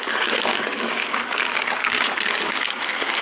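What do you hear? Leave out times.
HO scale model train cars rolling along the track, heard from a camera riding on one of the cars: a dense rattle of small clicks from the wheels on the rails.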